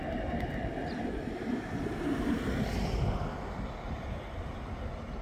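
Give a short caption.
TasRail TR-class diesel-electric locomotives hauling a freight train, their engines running with a steady low rumble.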